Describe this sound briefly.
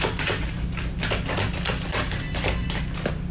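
Tarot cards shuffled by hand: a run of quick, irregular papery snaps and clicks as the cards slide and tap against each other.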